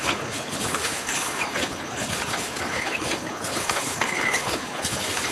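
Automatic cartoning machine for hanger-tab boxes running: a steady mechanical clatter of many small clicks, with a short high squeak about every second and a half.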